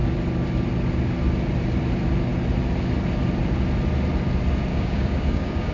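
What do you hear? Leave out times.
Cab noise of a Workhorse chassis under way: the 8.1-litre Vortec V8 running steadily at raised revs under load in fourth gear after a downshift on a slight climb, over road and wind noise.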